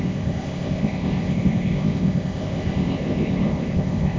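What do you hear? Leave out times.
Class 701 Aventra electric multiple unit passing close by, its wheels running on the rails with a steady low hum.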